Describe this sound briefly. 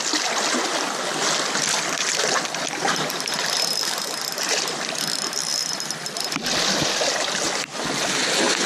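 Small sea waves washing and splashing against shore rocks, a steady noise throughout.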